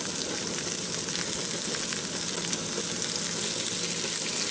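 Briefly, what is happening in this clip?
Daechang (beef large intestine) sizzling as it fries in hot oil in a nonstick frying pan.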